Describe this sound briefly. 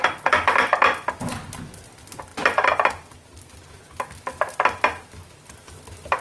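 Oiled msemen dough pressed and spread flat by hand on a plate: irregular clusters of short wet slaps and squishes, with pauses between them.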